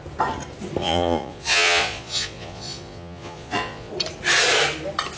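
Aluminium machine parts being handled and moved on a hard surface: a few short scrapes with light knocks.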